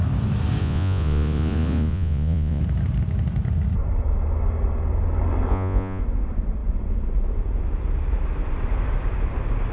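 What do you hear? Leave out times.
ATV engines running.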